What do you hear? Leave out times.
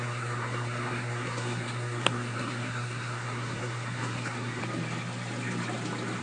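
Reef aquarium sump running: water splashing and trickling steadily through the sump, over a steady low hum.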